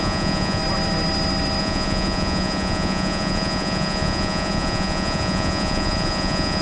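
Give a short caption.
Helicopter in steady flight, running loud and even: a high steady turbine whine over the low drone of the rotor, with no change in pitch or level.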